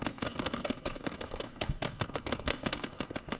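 Paintball marker firing in rapid, even shots, about eight a second. One dull thump about one and a half seconds in.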